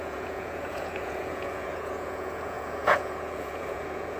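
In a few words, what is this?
forwarder engine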